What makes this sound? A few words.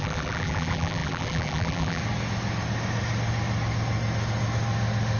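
engine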